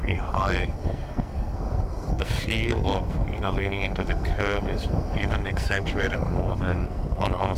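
A man talking over loud wind buffeting on the microphone and the running V-twin engine of a Suzuki V-Strom 650 motorcycle on the move.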